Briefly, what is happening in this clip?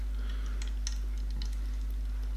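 A finger stirring shallow coloured water in a glass baking dish, faint and soft over a steady low hum, with scattered light ticks.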